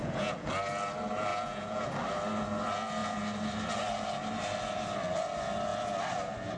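Racing powerboat's outboard engines running flat out at a steady high pitch, with rushing noise under them; the pitch dips slightly a couple of times.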